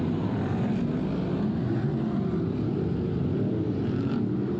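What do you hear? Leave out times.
A pack of BriSCA F1 stock cars' V8 engines running steadily at low revs as the cars roll slowly in formation before the race start.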